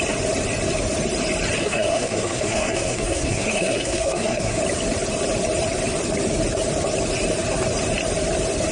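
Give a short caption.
Steady, muffled rush of a waterfall plunging into a creek pool, heard underwater as churning water and bubbles, with a few small scattered clicks.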